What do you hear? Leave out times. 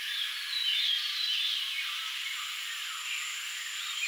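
Forest chorus of many small chirping, whistling animal calls overlapping one another.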